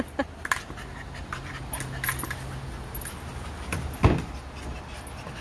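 A tired dog panting while it noses a rubber ball around, with a single sharp thump about four seconds in.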